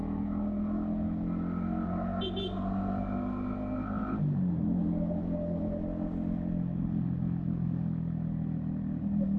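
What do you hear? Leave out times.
Yamaha XSR155's single-cylinder engine running under way, its note dropping and picking up again a few times.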